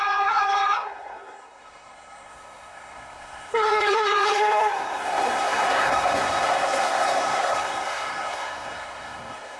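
Stadler Flirt diesel multiple unit sounding two horn blasts of about a second each, on one pitch that dips slightly as each ends. It then passes close by with a rushing rumble that fades as it moves away.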